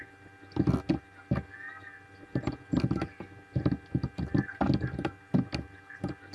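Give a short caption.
Computer keyboard typing: quick, irregular runs of keystrokes with short pauses, over a steady low hum.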